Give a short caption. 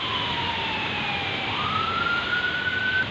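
An emergency vehicle's siren wailing slowly.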